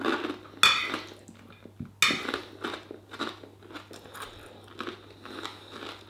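A person chewing and crunching food close to the microphone: irregular crunches, the sharpest about a second and a half and about two and a half seconds in, with softer chewing between.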